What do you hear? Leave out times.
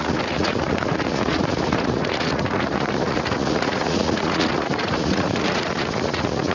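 Stormy Baltic Sea surf breaking and washing up a sandy beach, with strong wind blowing across the microphone, in a loud, steady rush of noise.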